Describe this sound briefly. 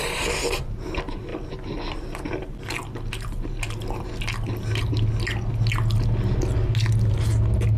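Close-miked wet chewing and lip-smacking of oily mutton curry and rice, with the squelch of fingers mixing the gravy-soaked rice.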